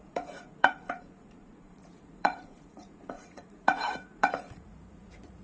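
Wooden spatula knocking and scraping against a nonstick kadai while the cooked onion-tomato mixture is pushed out into a steel bowl. About seven sharp clatters, some with a short metallic ring, ending about four seconds in.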